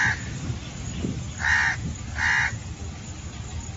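A crow cawing: three short caws, one right at the start and two close together about two seconds in.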